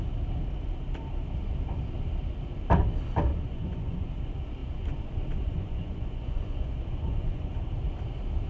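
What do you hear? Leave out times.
Passenger train running on the rails, heard from inside the carriage.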